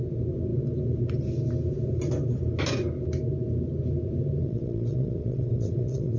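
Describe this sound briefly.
Scissors snipping hair while bangs are trimmed.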